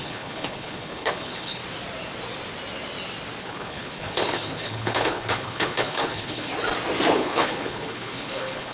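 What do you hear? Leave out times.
Steady room background with faint high chirps scattered throughout, and sharp clicks and knocks.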